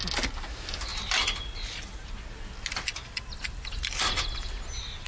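A few faint, distant metallic clinks with a brief ring, the loudest about four seconds in, from the steel hoops and fittings of a hoop-house frame being taken apart.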